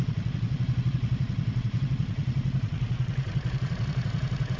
Sound effects > Other mechanisms, engines, machines
puhelin clip prätkä (11)
Ducati, Motorcycle, Supersport